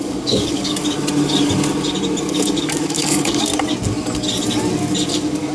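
Paper rustling and crinkling as sheets are handled and shuffled, with many small scattered ticks over a steady low hum.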